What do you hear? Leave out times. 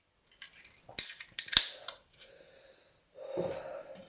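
Handling noises.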